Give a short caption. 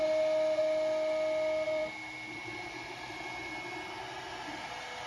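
A CNC router's 2.2 kW air-cooled spindle spinning a 60-degree V-bit as it engraves lines into a wooden board: a steady high whine over a hiss.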